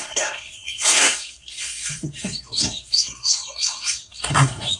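Newly hatched ducklings peeping repeatedly in short, high calls, with a brief noise about a second in.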